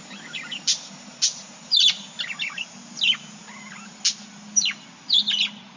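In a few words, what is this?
parakeet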